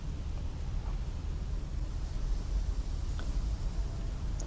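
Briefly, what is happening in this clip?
Steady low rumble and hiss of outdoor background noise, with faint rustles and clicks as the power station is handled.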